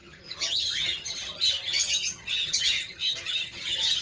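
A room full of caged budgerigars and other small birds chirping and chattering all at once, many short high calls overlapping without pause.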